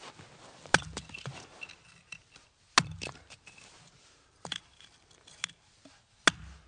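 Hatchet chopping firewood into kindling on a wooden chopping block: about six sharp blows, irregularly spaced a second or two apart.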